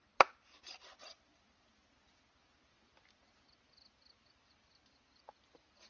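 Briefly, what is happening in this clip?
Knife chopping and scraping on a wooden cutting board.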